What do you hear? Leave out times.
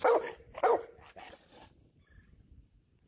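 American Pit Bull Terrier barking.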